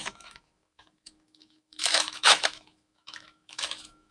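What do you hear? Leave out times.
Packaging being torn open and crinkled by gloved hands, in several short rustling bursts.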